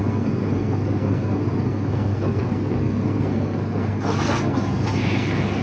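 An espresso machine's steam wand lets out a loud hiss of steam about four seconds in, lasting about a second, over a steady low hum.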